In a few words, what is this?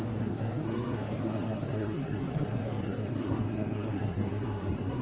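aircraft engine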